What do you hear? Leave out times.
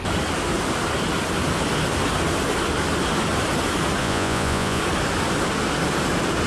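Mountain stream rushing over rocks.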